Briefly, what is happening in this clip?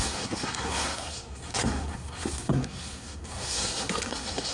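Paper mailer bag rustling and crinkling as a parcel is unpacked by hand, with short knocks as items are taken out and set down on a desk.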